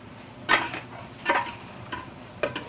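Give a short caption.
Beef and broccoli stir-frying in a hot wok over high heat as the oyster sauce thickens: a steady sizzle under irregular clanks and scrapes of the spatula against the wok.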